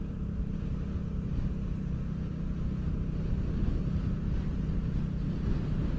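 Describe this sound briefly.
Motorcycle engine running steadily at road speed.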